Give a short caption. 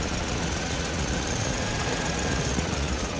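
Small electric motor of a remote-control toy monster truck whining, its pitch rising and falling again and again as it speeds up and slows down.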